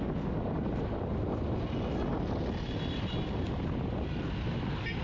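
Steady wind rush buffeting the microphone of a bicycle moving along a city street, with the low noise of car traffic close around it.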